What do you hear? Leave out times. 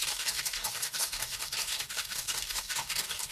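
Cream being beaten with a whisk in a bowl.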